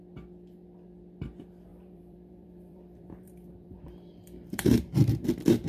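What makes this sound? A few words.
knife slicing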